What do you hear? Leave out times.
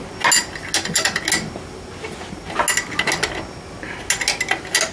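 Runs of quick metallic clicks from wrenches tightening the headlight-block nut on a motorcycle's triple tree, in short bursts with pauses between strokes.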